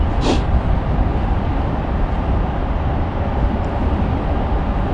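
Wind rumbling on the microphone: a steady, low, blustery noise. A single short sharp click comes about half a second in.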